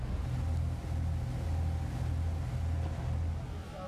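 Motor launch's engine running with a steady low drone, wind and water noise over it. The drone swells about half a second in.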